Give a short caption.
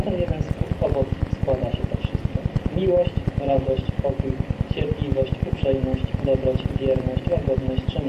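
An indistinct voice talking over a fast, regular low pulsing noise from the recording.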